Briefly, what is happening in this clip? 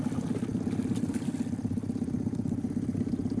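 Boat motor running steadily at low revs, a low hum with a fast, even pulse.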